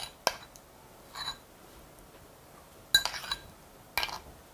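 Spoon and dishes clinking: a handful of light, scattered clinks and taps as egg-coated tofu patties are spooned from a bowl of egg wash into a frying pan.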